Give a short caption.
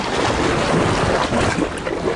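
Shallow seawater splashing and sloshing around someone wading close to the camera, with wind buffeting the microphone. It comes in uneven swells and splashes rather than a steady rush.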